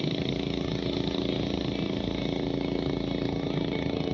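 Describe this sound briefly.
Motorboat engine running steadily at speed, an even drone with a wash of water and air noise over it.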